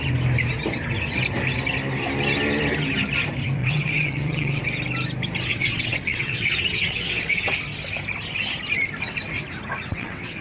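A crowd of caged small parrots (budgerigars and lovebirds) chirping and squawking together in a constant, dense chatter.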